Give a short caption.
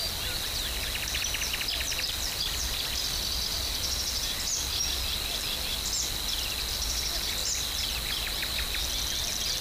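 Small birds singing faintly, many short high chirps over a steady hiss and a thin, steady high whine.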